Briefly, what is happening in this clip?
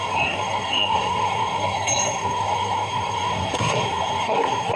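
Steel parts of a dough mixer's gearbox clinking and knocking as a gear shaft, its bearings and a steel sleeve are fitted into the cast gear housing. There are a few sharp metal knocks.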